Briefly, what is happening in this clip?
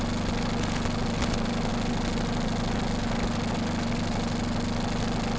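Four-stroke glow engine of a NexSTAR 46 RC model plane running steadily, with no big changes in throttle.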